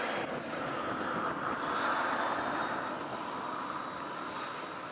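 Jet engines of a Boeing 757 on final approach, Rolls-Royce RB211 turbofans, heard as a steady rushing noise with a faint high whine over it. It eases off slightly near the end.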